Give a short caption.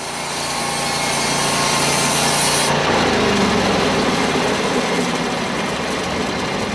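Norwood portable band sawmill running.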